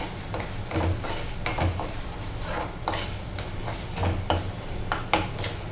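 Steel spoon stirring and scraping thick masala paste around a steel kadhai, giving irregular metallic scrapes and clinks, with a low sizzle of the paste frying in oil beneath.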